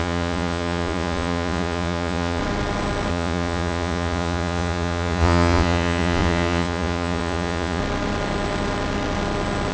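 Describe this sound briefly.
Steady electrical hum with hiss.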